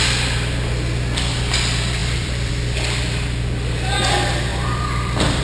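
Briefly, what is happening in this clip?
Ice hockey play in a rink: several sharp clacks of sticks and puck.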